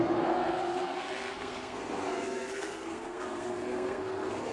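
A pack of Super Late Model stock cars racing by, their V8 engines running together in an overlapping drone. It is loudest near the start and fades somewhat as the field moves away down the straight.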